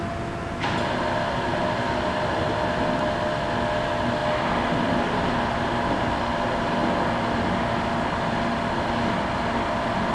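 Steady mechanical hum with a faint whine, stepping up louder about half a second in as a small motor starts, drawing up the gown's skirt through its internal lifting mechanism.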